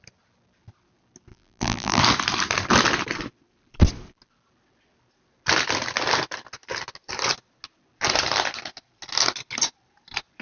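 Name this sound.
chip bag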